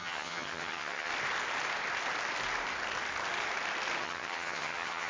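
Theatre audience applauding: dense clapping that breaks out at once and holds steady.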